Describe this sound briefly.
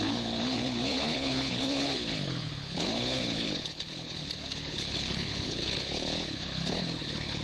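Suzuki RM-Z450 four-stroke single-cylinder motocross engine, heard from the rider's helmet, revving hard and letting off again and again.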